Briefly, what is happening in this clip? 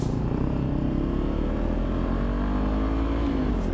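Motorcycle engine accelerating from a turn: its pitch climbs, dips at a gear change.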